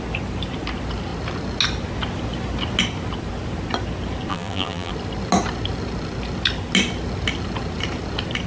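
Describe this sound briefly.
Close-up chewing of a mouthful of food with small wet mouth sounds. There are about six sharp clinks of a metal fork against the plate, spread through.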